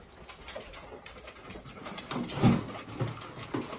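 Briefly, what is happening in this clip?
Household clatter with dogs.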